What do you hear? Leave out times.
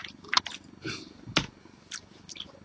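Irregular light clicks and crackles from handling a vape mod and a childproof e-liquid dropper bottle.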